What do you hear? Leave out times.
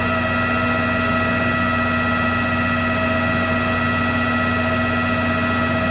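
Flatbed tow truck's hydraulic winch running, with the truck's engine powering it, as it pulls an SUV up the tilted bed.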